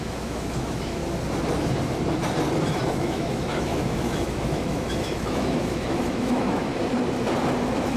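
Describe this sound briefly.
Osaka Subway 10 Series train heard from inside the car, running through the tunnel.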